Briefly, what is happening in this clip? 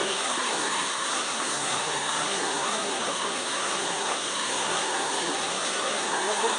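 Automatic car wash at work: water jets spraying over a car as the rotating brush gantry passes, a steady, even rush of water throughout.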